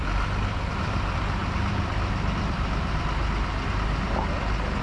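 Diesel engine of a bus running at low speed as it moves round a tight hairpin bend: a steady low rumble.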